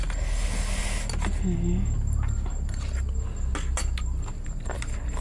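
Eating at a tray of shellfish salad: a metal spoon and shells clink against a stainless-steel tray. There are a few sharp clicks, one about one and a half seconds in and a quick cluster around four seconds, and a brief closed-mouth hum near two seconds.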